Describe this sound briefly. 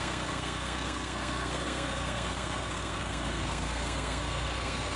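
Snowblower's small gasoline engine running steadily under load as it clears snow.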